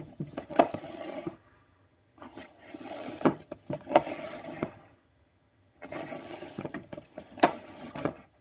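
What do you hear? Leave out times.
Plastic Blu-ray cases being slid out of and pushed back into a tightly packed row on a wooden shelf, scraping against each other and the shelf.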